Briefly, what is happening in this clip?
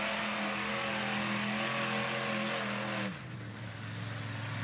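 Lifted mud truck's engine held at high revs while driving through a mud pit.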